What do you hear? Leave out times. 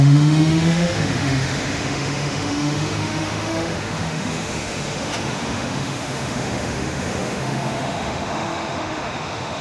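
Street traffic: cars and a ute drive through the intersection.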